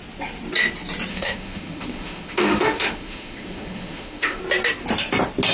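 A metal ladle clinking and scraping against a large aluminium pot as thick tomato sauce is scooped into a glass jar, in irregular separate strokes.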